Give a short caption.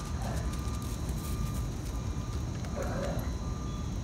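Steady low rumble with a faint series of short beeps at one pitch, like a vehicle's reversing alarm, repeating through most of the stretch.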